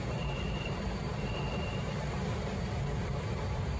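Subway platform screen doors and train doors closing: two high warning beeps about a second apart, over the low steady rumble of a Beijing Subway Line 8 train standing at the platform.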